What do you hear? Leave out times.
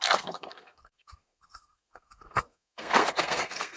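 Clear plastic packaging bag crinkling and rustling as it is handled, in two spells.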